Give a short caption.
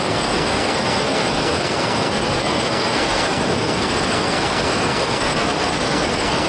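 Steady loud rush of airflow and propeller noise on the onboard camera microphone of an RC fixed-wing plane in flight, with a constant thin high whine over it.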